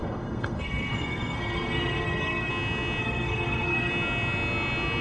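Tecsun portable shortwave radio giving steady static with several high whistling tones once the station's transmitter has been switched off and the programme is gone. A click comes about a second in, and the whistles hold from there on.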